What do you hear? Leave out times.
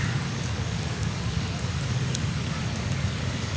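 Outdoor ambience: birds calling and chirping on and off over a steady low rumble.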